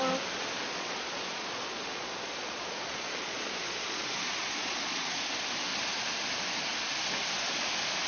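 Waterfall pouring over rocks: a steady rush of falling water, growing slightly louder and brighter from about three and a half seconds in.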